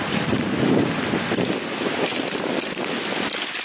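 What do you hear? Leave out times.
Footsteps crunching and rustling through dry fallen leaves and twigs.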